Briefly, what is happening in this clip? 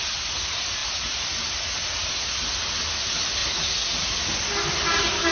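NSW C38-class streamlined Pacific steam locomotive 3801 approaching and running past with its carriages, a steady rushing, hissing sound that grows louder as it nears.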